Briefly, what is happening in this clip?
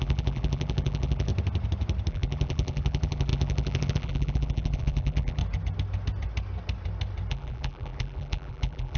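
Cub-style motorcycle's single-cylinder engine running through a short open exhaust pipe in quick, even pulses.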